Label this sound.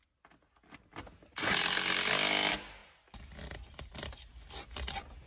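power tool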